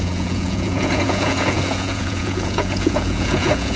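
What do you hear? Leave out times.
Shacman dump truck's diesel engine revving up and running hard as the tipper raises its bed.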